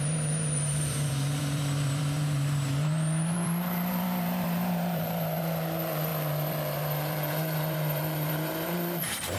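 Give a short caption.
Diesel pickup trucks pulling a weight-transfer sled at full throttle, in two separate pulls.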